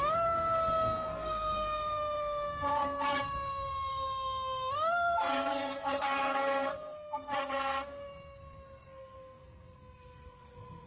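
Fire engine siren wailing: its pitch winds up sharply twice and then slides slowly down each time. Several loud horn blasts cut in over it through the middle, and the siren fades as the engine moves off.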